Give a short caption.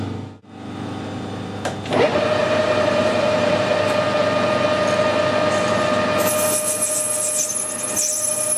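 Metal lathe running as a parting tool cuts off a brass bush.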